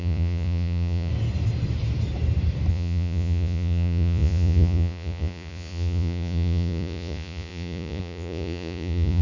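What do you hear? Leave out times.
Intermodal freight train of double-stack container and trailer cars rolling past, its wheels on the rails making a steady low rumble.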